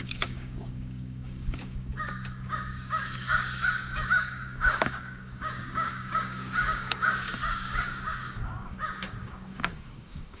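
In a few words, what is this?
crow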